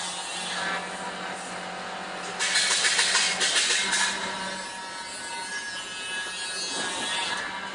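Hand tools working the bolts of a thresher's steel stand: metal scraping and turning, with a louder noisy burst about three seconds in that lasts about a second, over a steady low hum.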